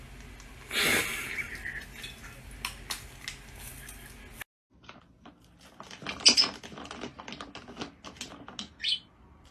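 Scratchy brushing from a toothbrush held by an African grey parrot, with a louder rasp about half a second in. After a short break, the plastic swing lid of a bin clacks and rattles repeatedly as a lovebird pushes it, with a few short high chirps.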